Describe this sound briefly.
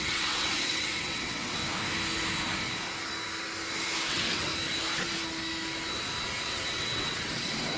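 Leaf blower running at full speed, blowing sawdust off a freshly sawn black cherry slab and the sawmill bed: a steady rush of air with a high whine.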